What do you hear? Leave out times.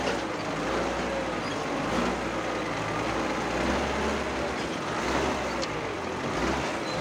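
Loaded REO 6x6 army truck's engine running under load as it drives on a dirt track, its pitch rising and falling.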